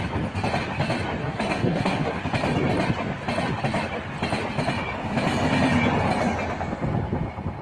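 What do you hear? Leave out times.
Indian Railways WDG-4 diesel locomotive passing at speed.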